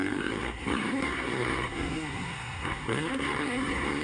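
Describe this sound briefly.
Suzuki LTR450 quad's single-cylinder four-stroke engine ridden hard on a motocross track, heard from the rider's helmet: the revs climb again and again through the gears and drop off the throttle for corners and jumps.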